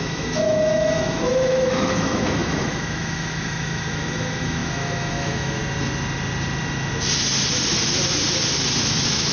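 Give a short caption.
New York City subway train at a platform.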